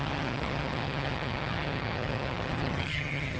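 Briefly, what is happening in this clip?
Loud rushing wind on an onboard camera's microphone, mixed with the steady hum of the FPV chase drone's electric motors, whose tones shift in pitch now and then.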